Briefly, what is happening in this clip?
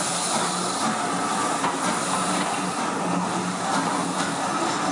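LNER B12 4-6-0 steam locomotive No. 8572 hissing steam as it moves off with its train.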